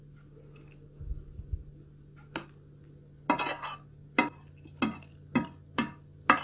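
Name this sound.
spoon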